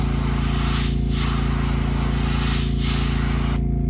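Airbrush spraying paint: a steady hiss of air that swells briefly every second or two, then cuts off near the end. A steady low hum runs underneath.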